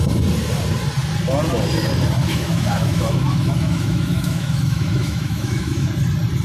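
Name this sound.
rumble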